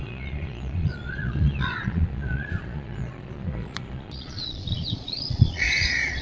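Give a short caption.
Birds calling in the open.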